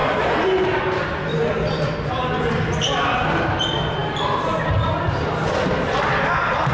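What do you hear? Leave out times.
Sneakers squeaking and footsteps on a hardwood gym floor, with players' voices calling, echoing in a large gym.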